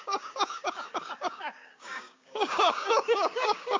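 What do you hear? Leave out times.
A flock of crows cawing together in loud bursts of many overlapping calls, with short lulls between the bursts.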